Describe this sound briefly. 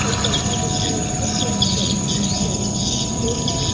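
Radio-controlled jet boat's brushless electric motor and turbo jet unit running on a pond, heard as a high whine over chirring insects.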